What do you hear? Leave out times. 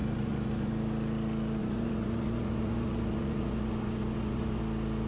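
Craftsman rear self-propelled lawn mower's 6.5 HP Tecumseh single-cylinder four-stroke engine running steadily at a constant speed after a carburetor cleaning, with no hesitation.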